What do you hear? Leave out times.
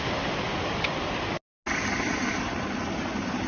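Steady rushing roar of fast-flowing floodwater.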